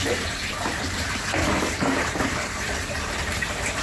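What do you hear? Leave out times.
Water running steadily from a kitchen tap, with a few light knocks.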